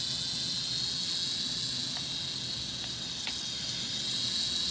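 ATTOP X-Pack 10 mini quadcopter's motors and propellers running with a steady high-pitched whine, with one short click about three and a half seconds in.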